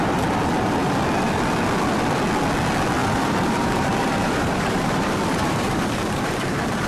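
Super Heavy booster's 33 Raptor rocket engines firing through liftoff: a loud, steady, dense rumble.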